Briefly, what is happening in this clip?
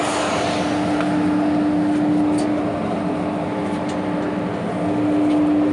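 Indian Railways electric locomotive's machinery running inside the engine.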